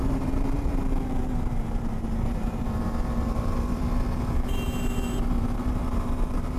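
KTM 390 Adventure's single-cylinder engine running at a steady cruising speed, its pitch holding nearly constant and sagging slightly, under heavy wind rumble on the microphone. A brief high-pitched chirp sounds about four and a half seconds in.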